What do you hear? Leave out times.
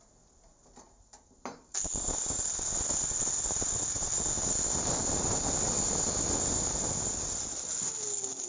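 Angle grinder with a cutting disc cutting a slot in a steel plate.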